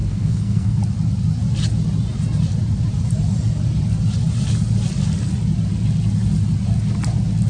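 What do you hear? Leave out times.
A steady low motor drone runs throughout, with a few faint short clicks high above it.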